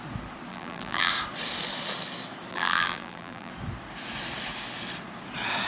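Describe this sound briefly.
Noodle slurping and sharp, hissing breaths drawn and blown through the mouth while eating extra-spicy instant noodles, in a string of about seven short bursts.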